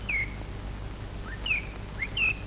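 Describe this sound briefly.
Nightingale singing: short, clear notes, often in quick runs of three or four, broken by pauses between phrases, over the steady low hum of an old film soundtrack.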